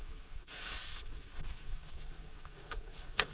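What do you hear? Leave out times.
Sharp plastic clicks and knocks from car interior trim being handled, including the sun visor's vanity mirror cover.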